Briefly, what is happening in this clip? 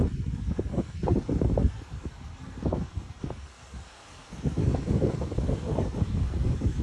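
Wind buffeting the microphone in gusts, an uneven low rumble that swells and drops.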